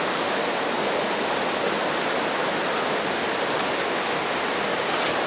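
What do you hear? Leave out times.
Steady rushing of running water, like a stream or small waterfall, an even wash with no breaks.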